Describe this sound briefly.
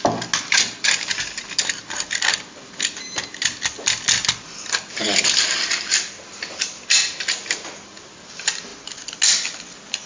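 Plastic parts of a Transformers toy clicking and clattering as it is folded between robot and car form, with knocks of the toy against a wooden tabletop. The clicks come irregularly.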